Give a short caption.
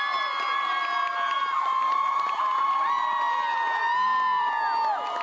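A large crowd cheering and shouting, many high voices overlapping in long held calls.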